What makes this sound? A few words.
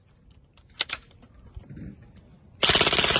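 gun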